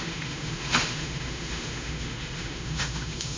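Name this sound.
boiling water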